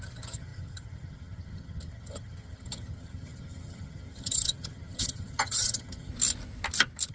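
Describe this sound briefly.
Ratchet wrench clicking in quick runs as a bolt is worked loose on the seized AC compressor's mounting.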